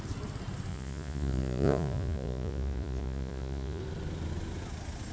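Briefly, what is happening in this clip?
Street traffic with a steady low engine rumble from vehicles moving slowly.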